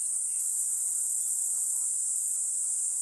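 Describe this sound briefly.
Steady, high-pitched chorus of insects shrilling without a break.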